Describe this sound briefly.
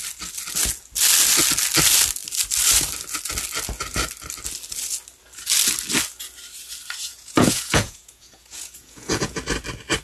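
A sheet of paper rustling and crinkling as it is handled, in irregular bursts with short quiet gaps.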